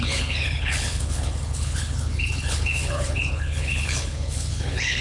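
A bird chirping repeatedly in short, even, high notes, about two a second from around halfway in, over a steady low hum.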